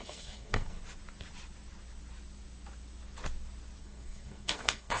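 Sheets of paper rustling as they are handled and swapped, with a few soft knocks; the loudest rustling comes near the end.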